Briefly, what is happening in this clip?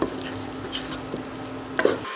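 Blue ginger (galangal) spice paste frying in a pot at a light sizzle, stirred with a wooden spatula that scrapes and knocks against the pot every so often. This gentle, even sizzle, not fast and not too bubbly, is the sign that the pot is at the right heat for the rempah.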